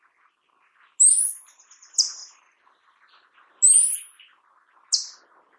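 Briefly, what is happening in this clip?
Paradise tanager calling.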